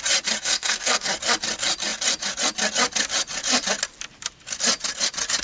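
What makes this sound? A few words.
saw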